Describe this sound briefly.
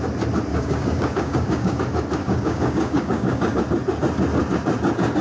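Kobelco excavator running with a crusher bucket grinding stone, a fast, steady clatter of rock being crushed and falling out as gravel, over the excavator's diesel engine.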